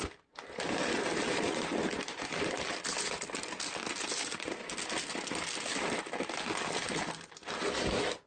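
Small translucent pebbles pouring out of a crinkling plastic bag and clattering into a small figurine pot: a dense run of tiny clicks and rustles lasting several seconds, with a few separate clicks just before it.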